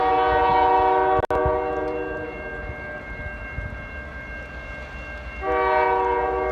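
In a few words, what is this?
train horn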